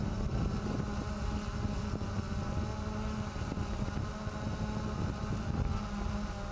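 3DR Solo quadcopter's four electric motors and propellers humming steadily, heard from the camera riding on the drone, with wind rumbling on the microphone.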